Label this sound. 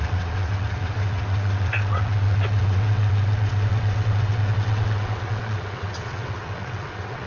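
diesel locomotive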